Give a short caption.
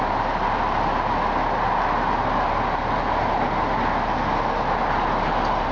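Boom lift's engine running with a steady drone.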